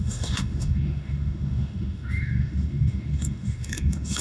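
A macaque biting and chewing raw cucumber, with crisp crunches near the end, over a steady low rumble. A short rising chirp comes about halfway.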